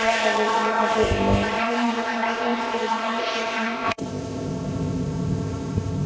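A band of long brass shaojiao horns blown together on one steady held note, cut off suddenly about three and a half seconds in. A low, uneven rumble follows.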